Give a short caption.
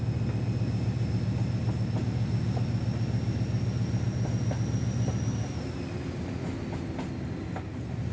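Class 56 diesel locomotive's Ruston Paxman engine working under power: a deep steady throb with a high-pitched whine that climbs slowly as it accelerates.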